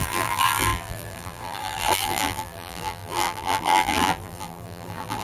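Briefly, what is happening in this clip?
Hollow concrete blocks being set down and stacked on one another: a series of knocks and gritty scrapes of block on block.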